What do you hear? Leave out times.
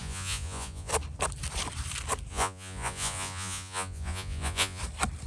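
Small knife scraping soil and moss off the stem of a freshly picked bolete mushroom.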